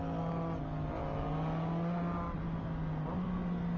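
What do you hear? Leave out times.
Yamaha MT-09 SP's inline-three engine through an Arrow full exhaust system, heard from on board while riding hard.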